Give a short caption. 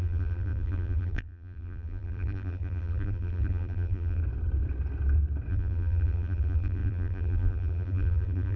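Loud, steady low rumble of wind and road noise on a bicycle-mounted camera riding along pavement, with occasional sharp clicks.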